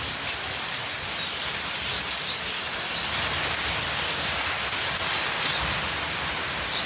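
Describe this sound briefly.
Steady rain falling on a wet yard and its tin roofs, with many separate drops heard through the hiss.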